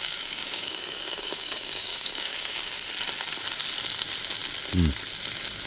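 Pork sizzling in a grill pan on a portable gas camping stove, a steady hiss that swells through the middle. About five seconds in comes a brief hum from a voice.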